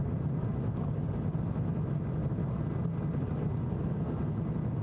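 Steady drone of an airliner in flight heard from inside the cabin: engine and rushing-air noise with a low hum, even throughout.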